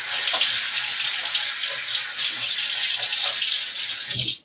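Bathroom sink tap running steadily into the basin while the face is wetted before a wet shave; the tap is shut off suddenly near the end.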